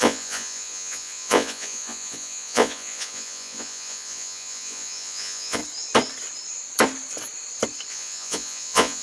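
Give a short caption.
Large machete-like knife chopping raw meat against a wooden board: irregular sharp chops, some in quick runs.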